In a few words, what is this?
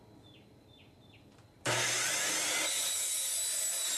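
miter saw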